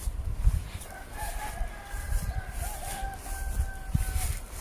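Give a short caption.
A rooster crowing faintly.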